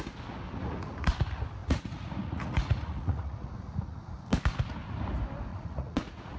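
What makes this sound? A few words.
fireworks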